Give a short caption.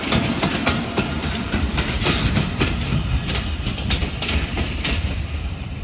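Passenger train coaches rolling past close by: a continuous rumble of wheels on rail.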